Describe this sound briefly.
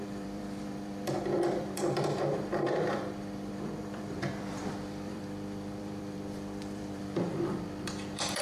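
Clinks and knocks of a nut driver and hands working on a small homemade electric motor, metal on its shaft and bearings and on the wooden base.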